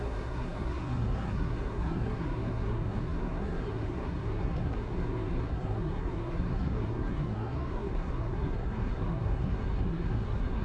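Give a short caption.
Motorcycle engine running while riding, with wind rumbling on the camera's microphone.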